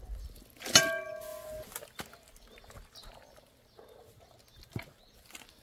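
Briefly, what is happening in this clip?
Freshly boiled bamboo shoots being handled out of a cast-iron cauldron of hot water: irregular splashes, drips and knocks of the shoots against the water and a metal colander.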